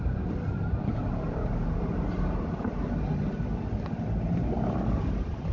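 City street ambience: a steady low rumble of road traffic, with a single sharp click about two and a half seconds in.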